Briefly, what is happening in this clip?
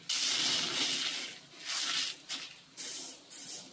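Water running and splashing.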